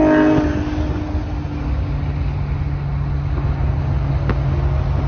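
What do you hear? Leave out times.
Nissan 350Z's V6 heard from inside the cabin while driving, a steady engine drone under road noise.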